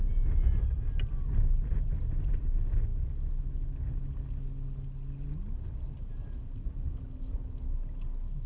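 A boat engine runs steadily and rises in pitch about five and a half seconds in, over heavy wind rumble on the microphone.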